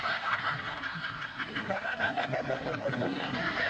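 A passage of a 1993 techno track: quick runs of short rising-and-falling chirps, about eight a second, one run fading just after the start and another about two seconds in.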